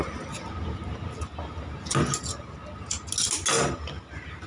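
A few sharp metallic clinks and clicks as sewing things are handled on a sewing machine's metal bed, most of them in the second half, over a low steady hum.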